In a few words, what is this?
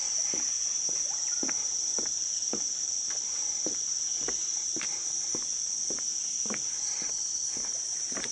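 insects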